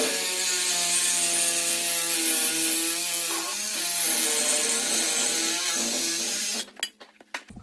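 Handheld power tool, an angle grinder, cutting steel: a steady, loud grinding whine and hiss whose pitch sags slightly under load about three and a half seconds in, then stops suddenly about six and a half seconds in, followed by a few light clicks and knocks.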